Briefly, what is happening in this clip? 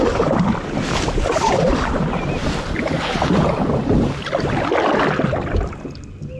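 Water sloshing and splashing against a kayak hull as it moves on the lake, in irregular surges, with wind on the microphone.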